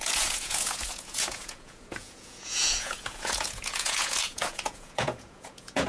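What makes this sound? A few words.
packaging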